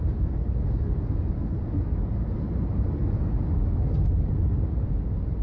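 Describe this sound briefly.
Steady low rumble of a car on the move, with road and engine noise heard from the vehicle.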